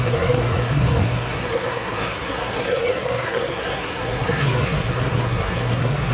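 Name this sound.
room hum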